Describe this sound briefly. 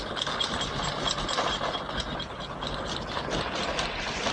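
A Doppelmayr three-seat chairlift's haul rope and chair grips running over a tower's sheave rollers: a rattling clatter that swells and fades in waves as chairs pass.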